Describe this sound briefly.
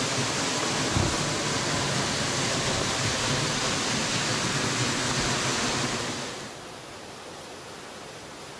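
Waterfall rushing steadily.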